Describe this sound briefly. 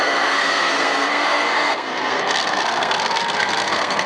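A pair of nitro funny cars' supercharged Hemi V8 engines at full throttle. First comes a burnout.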